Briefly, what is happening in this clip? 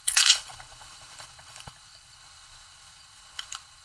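Small metal clicks and taps as steel tweezers work brass lock pins out of a pin-tumbler cylinder housing and set them down on a plastic pinning tray.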